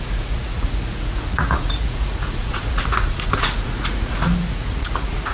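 A few faint clicks and taps of tweezers and small helicopter parts being handled and set down on a work mat, the clearest about one and a half seconds in and near the end, over a low steady hum.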